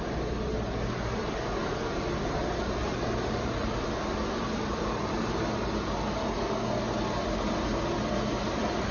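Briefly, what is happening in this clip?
Steady hum of an R142A subway train standing in the station, its air-conditioning and auxiliary equipment running.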